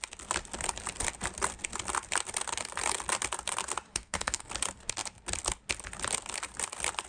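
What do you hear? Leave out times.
Computer keyboard hammered with fast, frantic typing: a loud, dense clatter of keystrokes that sounds like rain.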